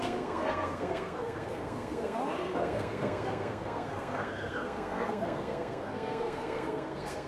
National amusement park, Ulaanbaatar, Mongolei - food court 2
another recording some seconds later